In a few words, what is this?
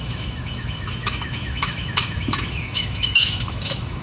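throwing knives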